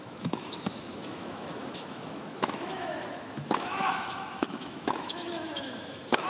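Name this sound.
tennis ball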